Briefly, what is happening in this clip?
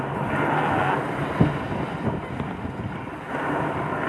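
Waves breaking on a beach, with wind buffeting the microphone, as a small paddled outrigger boat lands through the surf.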